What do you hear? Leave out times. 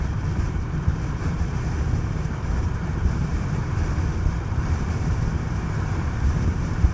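Steady low rumble of road and wind noise from a moving car, a Skoda Kodiaq, cruising at an even pace.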